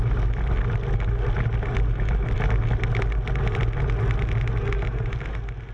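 29-inch Schwalbe Ice Spiker Pro studded mountain-bike tyres rolling fast over packed snow: a steady rumble with many small crackling clicks from the spikes. The sound fades out and stops a little after five and a half seconds in.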